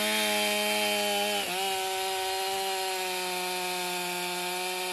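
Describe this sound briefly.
Stihl 500i chainsaw, a fuel-injected two-stroke, with a 28-inch Cannon Duralite bar cutting through dry beech logs at full throttle. The engine note sags and recovers repeatedly as the chain loads in the wood.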